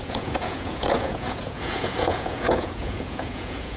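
Kombo Tool fillet knife slicing under a walleye's rib bones: a few faint crunches and clicks, the loudest about a second in.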